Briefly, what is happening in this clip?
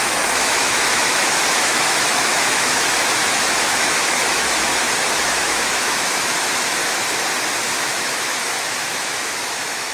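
Shallow river running over gravel.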